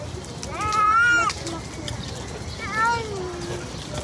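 Two short, high-pitched vocal calls: one rising and falling about a second in, the louder of the two, then a falling one around three seconds.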